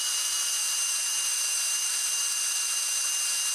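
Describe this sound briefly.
Makita 18V cordless drill boring a 3/8-inch hole through a metal collar into the hydraulic press ram's adapter, running at a steady speed.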